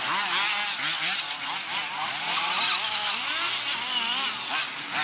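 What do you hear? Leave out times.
Small engines of several radio-controlled off-road racing buggies running at once, their pitch rising and falling as they accelerate out of and brake into the corners.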